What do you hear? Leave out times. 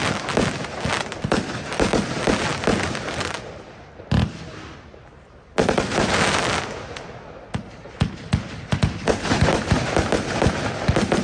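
Lesli Powerhouse F2 consumer firework battery firing.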